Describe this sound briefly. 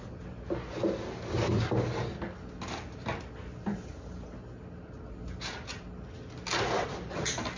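Scattered light knocks and handling noises.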